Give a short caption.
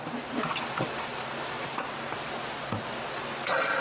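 Stainless steel commercial food processor mincing peeled garlic cloves: a metal ladle clatters as garlic is tipped into the bowl and the lid is clamped shut.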